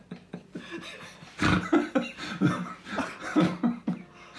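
A woman laughing helplessly in short, breathy bursts with a dental flosser stuck between her teeth.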